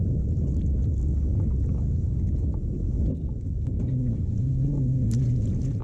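Low, fluttering rumble of wind buffeting the microphone, with a low hum joining for about two seconds before the sound cuts off.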